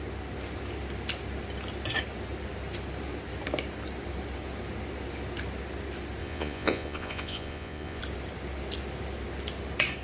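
Metal spoon clinking and scraping against a ceramic plate in scattered short clicks, the loudest two near the end, over a steady low hum.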